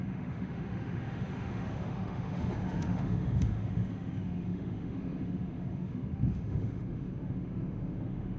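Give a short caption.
Steady engine and road noise inside a small car's cabin as it drives along a city street, with a few passing vehicles swelling briefly and fading.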